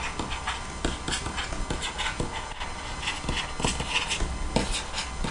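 A stylus writing on a tablet: faint, irregular taps and scratches as words are handwritten.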